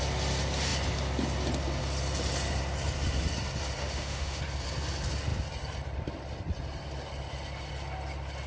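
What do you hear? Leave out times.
Tractor engine running steadily while a tractor-mounted Binger pre-pruner's rotating cutter drums chop through vine canes with a constant crackle and a few sharp snaps.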